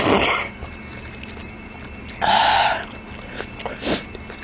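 Slurping seafood soup from a bowl held to the lips, with a second, shorter slurp about halfway through. Quieter chewing with small mouth clicks follows near the end.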